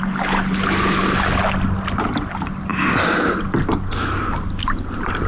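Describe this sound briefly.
Water lapping around a kayak.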